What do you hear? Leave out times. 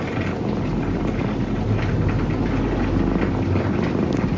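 Orange-and-white cat purring steadily right at the microphone.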